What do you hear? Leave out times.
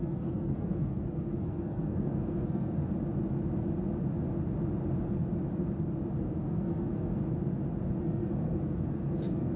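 Cabin noise inside a Boeing 737-800 in flight: its CFM56-7B jet engines and the airflow over the fuselage make a steady low drone.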